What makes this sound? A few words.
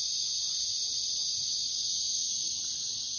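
insects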